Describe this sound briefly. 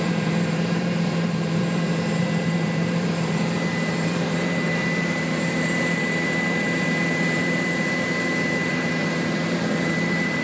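Helicopter in flight heard from inside the cabin: a loud, steady drone of engine and rotor with a deep hum and several high whining tones.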